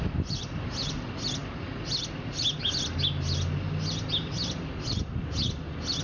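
House sparrow chirping, a steady run of short chirps about two a second.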